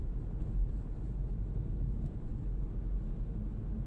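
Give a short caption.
Steady low road and engine rumble heard from inside a moving car.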